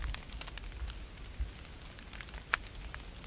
Sound effects > Natural elements and explosions
Rain lightly hitting leaves sounding also like a fire